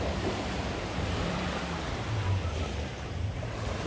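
Sea waves washing and wind on the microphone, under the low hum of a distant jet ski engine towing a banana boat. The engine's pitch drops about two seconds in.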